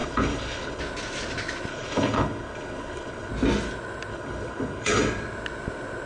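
Kitchen clatter from pots and utensils being handled on a stovetop: several separate knocks and clinks, the loudest a sharp knock with a short ring about four and a half seconds in.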